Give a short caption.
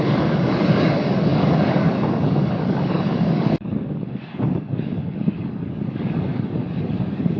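Jet airliner engines, heard from beside the runway.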